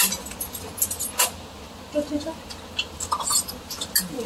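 Scattered light clinks and taps of spoons against plates and bowls during a meal, a few sharp clicks among softer ones.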